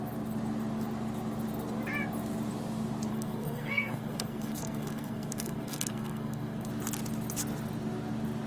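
Persian kitten giving two short, high mews about a second and a half apart, followed by a few light metallic clinks, over a faint steady hum.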